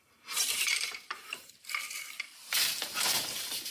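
Wooden floor loom being worked. The shuttle passes through the shed with a clatter about half a second in, and the beater swings forward to pack the weft with a louder clatter about three seconds in. The loom's wooden frame and wire heddles rattle with each.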